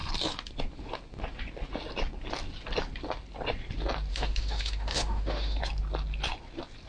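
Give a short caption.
Crispy deep-fried battered enoki mushrooms being bitten and chewed close to the microphone: dense, rapid crunches without pause.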